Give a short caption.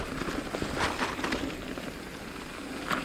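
Mountain bike rolling down dry dirt singletrack: tyre noise and wind rushing over the microphone, with a few sharp clatters as the bike hits bumps and rocks.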